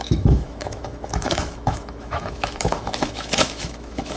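Cellophane shrink-wrap crinkling and tearing as a boxed set of football cards is unwrapped, with scratchy rustles and clicks. Two dull thumps, one about half a second in and one near the end, as the cardboard box knocks against the table.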